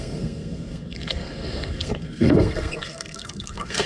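Steady low noise of water and wind around a plastic kayak as a magnet-fishing rope is hauled up by hand. A few faint knocks are heard, then one louder dull thump about two and a half seconds in.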